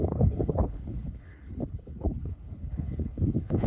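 Wind buffeting the microphone: an uneven low rumble that comes in gusts and eases off around the middle.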